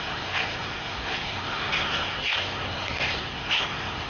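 Handling noise from a phone microphone rubbing against clothing: a few short scratchy rustles over a faint steady background, the loudest about two and a half seconds in and another near the end.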